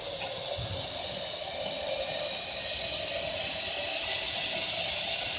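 Zip line trolley running along the cable with a steady whirring hiss that grows louder as the rider approaches.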